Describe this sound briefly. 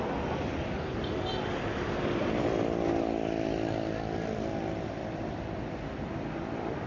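Street traffic noise, steady and low.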